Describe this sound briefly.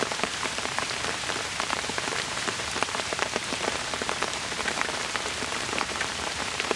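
Steady rain, with many separate drops hitting close by.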